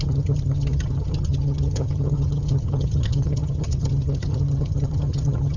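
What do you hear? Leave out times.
Lit sparkler fizzing and crackling, with irregular sharp pops over a steady low rumble.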